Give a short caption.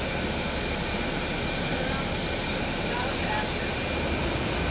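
Inside a NABI 416 transit bus underway.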